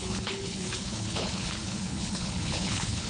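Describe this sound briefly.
Sliced onion, carrot and zucchini sizzling as they are stir-fried in a hot carbon-steel wok, with a metal ladle scraping and clinking against the wok now and then.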